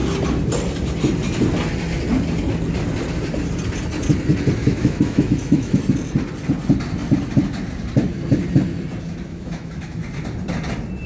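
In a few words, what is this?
freight train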